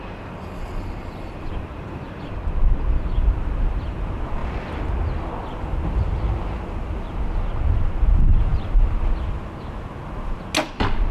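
A 2020 PSE Evo NXT 33 compound bow held at full draw, then shot near the end with one sharp snap as a back-tension hinge release lets the string go. A low rumble runs through the middle while the bow is held.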